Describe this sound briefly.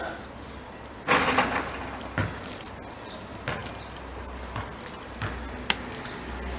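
Water poured from a plastic jug onto soil in a plastic planter box, a steady trickle soaking into freshly sown earth, with a few small clicks and drips along the way.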